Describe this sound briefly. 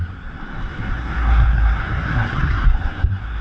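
Rental go-kart engine at racing speed, heard from a camera mounted on the kart.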